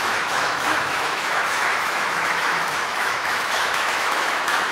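Audience clapping steadily in applause at the end of a performance.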